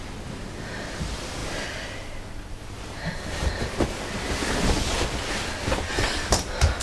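Breathing over a low steady hum, with a run of sharp clicks and knocks in the second half.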